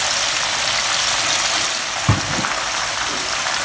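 Long beans deep-frying in hot oil in a wok, sizzling steadily, with one low knock about two seconds in.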